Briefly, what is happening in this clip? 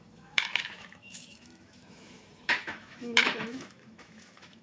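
Roasted peanuts being stirred and picked over by hand in a plastic bowl.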